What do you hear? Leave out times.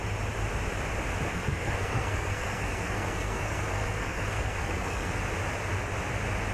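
Steady rushing noise with a low rumble underneath: a train running across the barrage, mixed with floodwater pouring through the sluice gates below.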